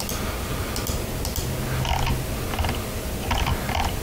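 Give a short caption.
Irregular clicks of a computer mouse and keyboard, about a dozen quick taps, over a faint steady hum.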